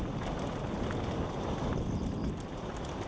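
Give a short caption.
Wind buffeting a helmet-mounted camera's microphone as a mountain bike rolls fast down a gravel track, with light clicks and rattles from the tyres and bike over loose stones.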